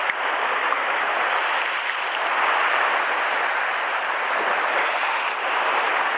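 Sea surf washing against a rocky shore: a steady, fairly loud hiss of breaking waves that swells and eases slightly.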